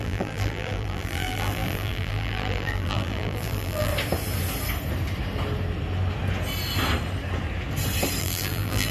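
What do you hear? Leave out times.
Freight train of phosphate hopper wagons rolling past close by: a steady low rumble of steel wheels on rail, with short high-pitched wheel squeals coming and going and scattered clicks of wheels over rail joints.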